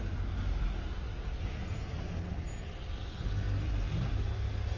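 Bus engine and road noise heard from inside the cabin while driving: a steady low rumble with a hiss of tyres on the road.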